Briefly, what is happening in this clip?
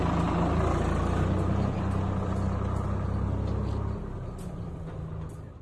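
Diesel tractor engine running.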